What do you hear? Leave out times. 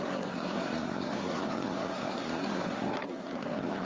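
Paramotor engine and propeller running steadily in flight, a droning tone with a few brief knocks.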